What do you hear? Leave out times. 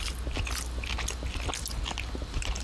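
Chewing a mouthful of ready-to-eat chicken breast strip, with soft, irregular mouth clicks and smacks.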